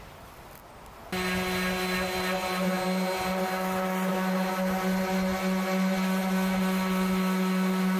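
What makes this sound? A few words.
orbital sander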